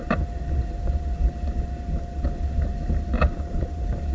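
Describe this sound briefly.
Wheelchair rolling over paving: a low rumble with frequent knocks and rattles from bumps in the surface, plus wind on the microphone and a faint steady whine.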